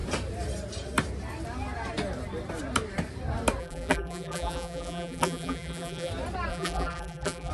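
A large heavy knife chopping through fish on a wooden log chopping block, with sharp irregular chops roughly once a second. Voices chatter in the background.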